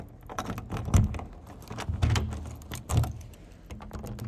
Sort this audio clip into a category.
Sound effects > Human sounds and actions